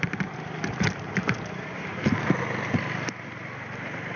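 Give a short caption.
Riding on a moped: a steady rush of wind over the microphone with the scooter's small engine running underneath, and many crackling clicks throughout.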